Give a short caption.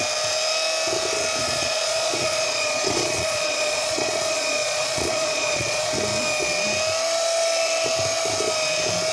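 Electric hand mixer running steadily with a high whine, its beaters churning batter in a bowl.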